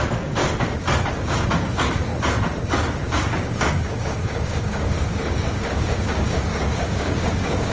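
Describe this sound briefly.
Water-powered up-and-down sash sawmill cutting.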